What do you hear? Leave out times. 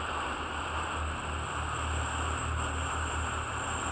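Dunhinda waterfall rushing: a steady, even roar of falling water with a low rumble beneath it.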